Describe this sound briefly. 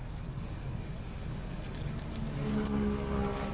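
Car engine and cabin rumble heard from inside the car.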